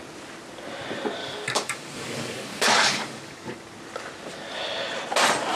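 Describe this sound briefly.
Handling of a LEGO set's cardboard box and its sealed plastic parts bags: scattered clicks and knocks of the box being turned and set down.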